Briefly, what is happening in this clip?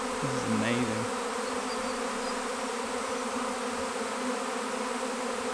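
A swarm of honeybees in flight, buzzing in a dense, steady hum.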